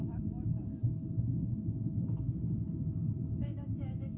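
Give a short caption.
Cabin noise of an Emirates Boeing 777-300ER climbing after takeoff: the loud, steady roar of its GE90 engines and the airflow.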